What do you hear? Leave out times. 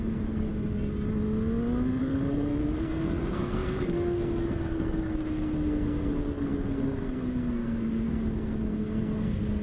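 Sport bike engine running at cruising revs under heavy wind noise.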